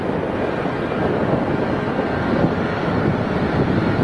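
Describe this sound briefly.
Jet airliner engines on a landing approach: a steady rushing noise that holds at much the same loudness throughout.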